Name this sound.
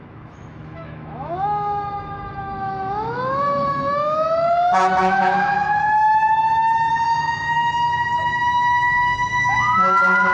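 fire engine siren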